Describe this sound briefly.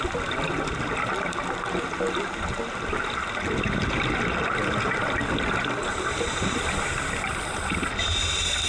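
Scuba diver breathing through a regulator underwater.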